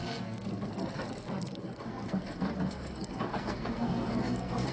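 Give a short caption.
Inside a rally Honda Civic on a gravel stage: the 1.3-litre twin-carburettor engine running under way while loose gravel rattles and pings against the underbody.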